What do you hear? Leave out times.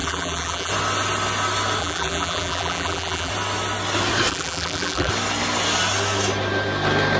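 A table saw running and cutting a wooden block.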